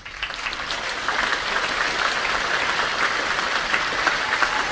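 Audience applauding at the end of an opera duet: the clapping breaks out at once, swells over the first second and settles into dense, steady applause.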